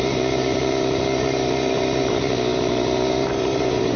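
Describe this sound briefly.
Kawasaki KLX300R dirt bike's single-cylinder four-stroke engine heard up close from the handlebars, running at a steady cruising speed.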